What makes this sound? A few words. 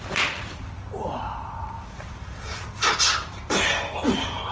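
golf shot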